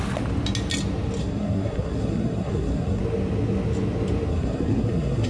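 A 2010 Chrysler Sebring's 2.7-litre V6 idling steadily, heard at the tailpipe exhaust, with a few light clicks about half a second in.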